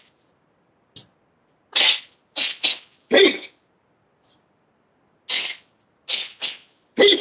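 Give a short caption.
A karate practitioner's short, forceful exhalations punctuating the strikes and kicks of the kata Seisan, about a dozen sharp breathy bursts at irregular intervals. Heard over a video-call link, with dead silence between bursts.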